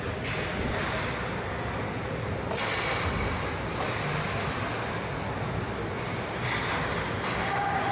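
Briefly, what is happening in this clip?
Ice hockey play in a rink: skate blades scraping across the ice in a steady rasp, broken a few times by sharp knocks of sticks, puck or boards.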